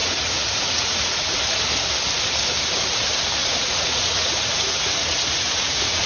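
Steady rush of water from a long, low wall of small waterfalls streaming down a cliff face.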